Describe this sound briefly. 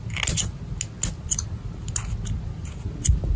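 Small scissors snipping pieces off the tip of a waxy makeup highlighter stick: a dozen or so short, sharp, irregular snips.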